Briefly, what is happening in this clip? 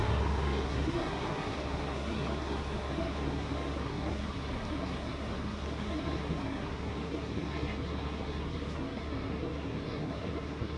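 Kashima Rinkai Railway diesel railcar pulling away from a platform: the diesel engine runs with a low drone while the wheels rumble over the rails.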